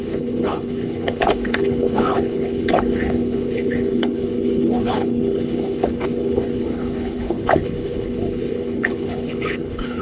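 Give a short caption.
Water knocking and slapping against the hull of a racing kayak under way.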